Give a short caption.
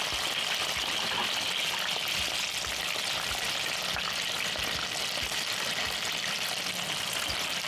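Breadcrumb-coated chicken pieces deep-frying in a pot of hot oil.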